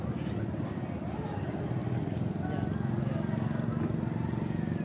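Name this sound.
engine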